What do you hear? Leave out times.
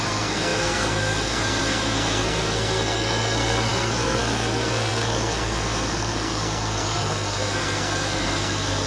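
Single-engine light aircraft's piston engine and propeller droning steadily inside the cabin on final approach.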